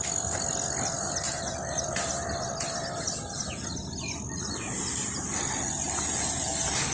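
Rural farmland ambience with distant bird calls and a thin, high steady whine that stops about a second in, over a low rumble.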